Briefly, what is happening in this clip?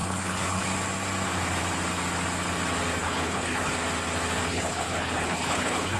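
Boat engine running steadily.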